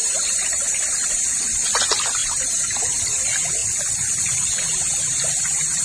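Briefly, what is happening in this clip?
Steady rush of a shallow river flowing over stones.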